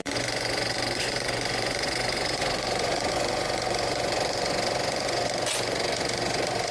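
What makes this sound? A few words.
film projector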